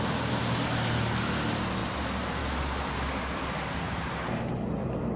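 Road traffic passing: a motorcycle and cars going by close, with a heavy lorry's engine in the mix. About four and a half seconds in, the sound turns abruptly duller.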